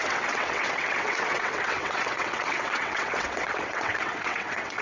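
A large crowd clapping in a round of applause, dense and steady, beginning to die down near the end.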